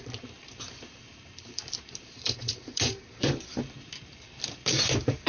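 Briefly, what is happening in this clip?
Small metal firearm parts being handled and fitted during a folding stock adapter installation: scattered light clicks, taps and rattles in irregular clusters.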